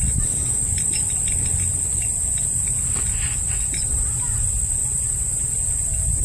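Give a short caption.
A steady, high-pitched chorus of insects trilling over a low rumble of wind and handling, with faint scattered bird chirps.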